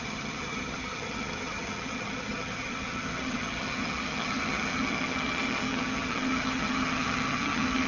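Yamaha YZ250F's single-cylinder four-stroke engine running while riding at speed on pavement, with wind on the microphone. The engine note holds steady, then climbs gradually from about halfway and rises more steeply near the end as the bike accelerates.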